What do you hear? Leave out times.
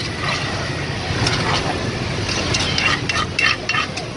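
A spoon scraping and knocking against a clay mortar as pounded green papaya salad is scooped out into a plastic bag, in irregular clicks and scrapes.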